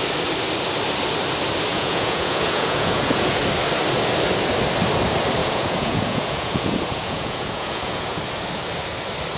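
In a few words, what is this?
ocean surf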